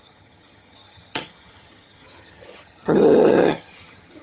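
A sharp single click about a second in, then near the end a loud, short grunt-like vocal sound lasting under a second.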